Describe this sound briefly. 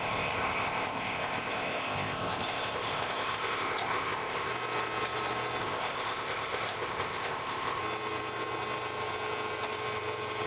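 T5000 tortilla machine oven running with its gas burners lit: a steady mechanical hum over a broad rushing noise.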